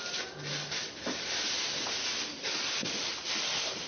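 Plastic bubble wrap rustling and crinkling as it is pulled and peeled away by hand, in uneven swells with a couple of sharp crackles.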